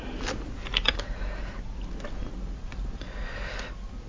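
Toothpicks clicking and scraping against sea snail shells as the meat is picked out, several sharp clicks in the first two seconds, then a brief hissing noise near the end.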